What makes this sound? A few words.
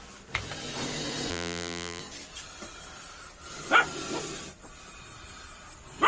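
dog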